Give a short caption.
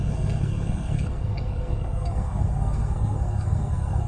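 Semi-truck engine idling steadily, heard from inside the cab.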